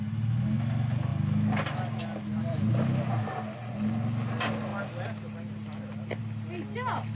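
Jeep Wrangler Unlimited's V6 engine running under load as it crawls over a boulder, the revs rising and falling as the throttle is worked. A sharp knock comes about four seconds in.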